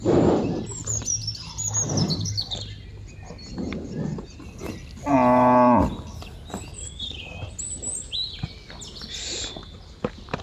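A cow gives one short, loud moo about five seconds in. Two noisy tearing bursts near the start and about two seconds in come from cattle grazing close by. Birds chirp in the background.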